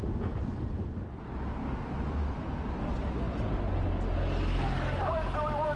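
Ambient noise of a London Underground station escalator ride: a steady rumble that grows deeper and louder about two seconds in, with voices near the end.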